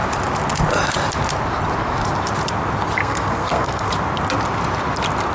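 Wood campfire crackling: irregular sharp pops and snaps over a steady hiss of flames.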